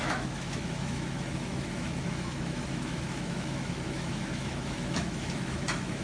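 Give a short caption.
Grape destemmer-crusher running steadily with a constant low hum while bunches are fed in and stems are thrown out, with a few short knocks and clatters along the way.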